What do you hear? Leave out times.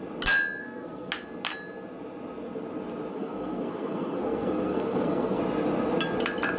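A hand hammer striking a punch driven into a red-hot steel hammer-head blank to punch the eye.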